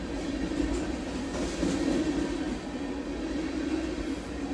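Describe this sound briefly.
Freight train of tank cars and covered hoppers rolling past close by on the adjacent track: a steady, loud rumble of steel wheels on the rails that carries on without a break.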